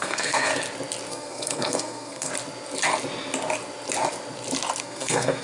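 A fork mashing ripe avocado in a glass bowl: irregular clicks and scrapes of the metal tines against the glass, about two a second.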